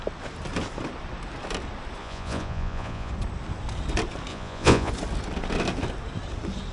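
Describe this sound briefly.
Loose beach pebbles clicking and crunching under the tyres of a 1/8-scale Yikong YK4083 RC crawler as it crawls over them.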